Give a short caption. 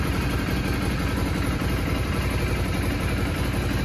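Ducati Scrambler Classic's 803 cc air-cooled L-twin being started. After a few clicks and a faint hum.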